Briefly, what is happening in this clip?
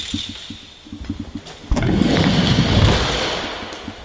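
Stunt scooter wheels rolling over plywood skatepark ramps.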